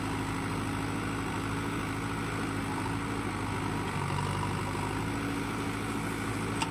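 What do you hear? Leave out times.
JCB 3DX backhoe loader's diesel engine running steadily while the backhoe digs and swings loads of sand. Its note shifts and swells briefly a few times as the hydraulics take load.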